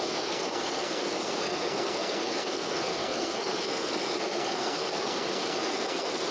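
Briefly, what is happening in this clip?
Steady heavy rain, an even unbroken hiss.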